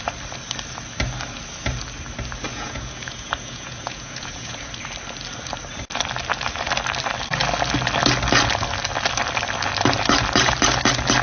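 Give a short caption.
A pot of sweet corn dessert boiling.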